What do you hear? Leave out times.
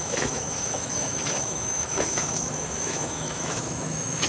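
Steady, high-pitched chorus of insects chirring, with irregular footsteps squelching and clicking in wet mud.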